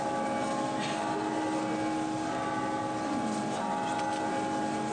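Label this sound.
choir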